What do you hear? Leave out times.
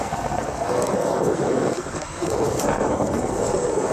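Wind buffeting a small camcorder's microphone while it moves along, a rough, gusting rush.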